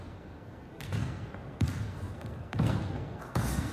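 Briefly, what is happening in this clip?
Basketball bouncing on a hardwood gym floor, a string of echoing thuds.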